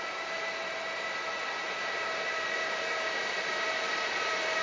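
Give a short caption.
Electric locomotive pulling a freight train of trailer wagons past.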